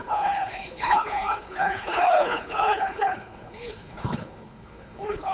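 Several voices shouting and calling out across a football pitch, then one sharp thump of the football being struck about three-quarters of the way through.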